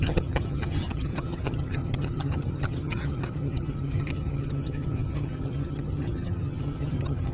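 Golden snub-nosed monkey chewing a piece of red fruit: scattered small sharp clicks of biting and crunching over steady low background noise.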